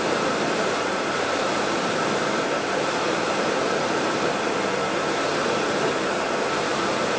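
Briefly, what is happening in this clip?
Bench polishing lathe running steadily, its buffing wheel loaded with Dialux Blue compound spinning against a silver ring pressed into it: an even whirring rush with a faint high tone throughout.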